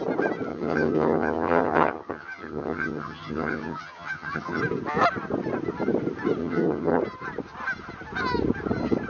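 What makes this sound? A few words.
bird flock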